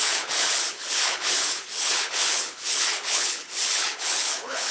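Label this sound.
sanding block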